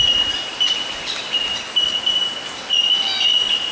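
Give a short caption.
Bush ambience: a continuous high-pitched chirping chorus that pulses irregularly, with a few faint clicks over it.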